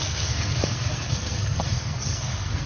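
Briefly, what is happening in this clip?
Outdoor ambience: a steady low rumble under a light hiss.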